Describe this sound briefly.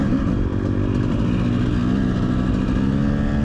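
KTM 250 dirt bike engines being ridden hard on trail, the pitch climbing and dropping again and again as the throttle is worked and gears change.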